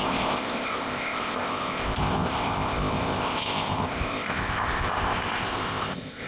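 Rollback flatbed tow truck's engine running while a car is loaded onto its tilting deck. A steady low rumble is loudest at first, a steady hum sets in later, and the sound changes abruptly near the end.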